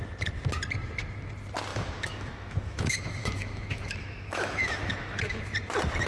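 Badminton doubles rally: rackets striking the shuttlecock in a fast exchange, sharp hits coming roughly once a second at an uneven pace.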